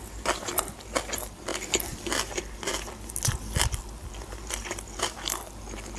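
A person chewing a mouthful of sushi roll coated in red fish roe: wet chewing with many small clicks and crunches, and a soft low thud about three seconds in.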